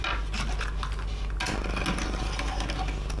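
Small plastic clicks and scraping as an N-gauge model railcar is handled and set onto the track with a plastic rerailer, with a sharper click about one and a half seconds in followed by about a second of scraping. A steady low hum runs underneath.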